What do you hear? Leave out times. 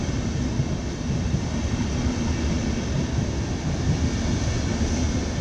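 Passenger coaches of a departing intercity train rolling past on the rails, a steady, continuous rumble of wheels and running gear.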